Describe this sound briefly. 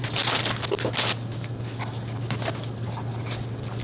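Small clicks, taps and rustles as spinach and frozen fruit are handled into a single-serve blender cup, with a faint steady hum beneath.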